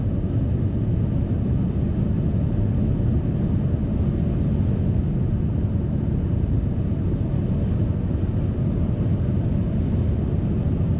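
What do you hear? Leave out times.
Steady low rumble of a car on the move: tyre and road noise with wind, heard from inside the cabin.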